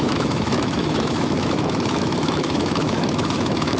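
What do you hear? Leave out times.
A motor vehicle's engine running steadily while it travels, under a loud, even rushing noise.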